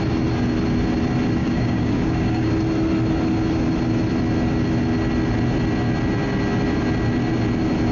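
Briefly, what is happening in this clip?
Steady cabin noise of a Boeing 737-800 climbing after take-off: the drone of its CFM56-7B turbofan engines and the rush of air past the fuselage, with a low hum of a couple of held tones.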